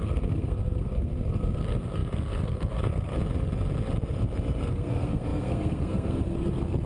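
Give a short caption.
Sport motorcycle's engine at track speed, heard from a camera behind the windscreen under heavy wind rumble.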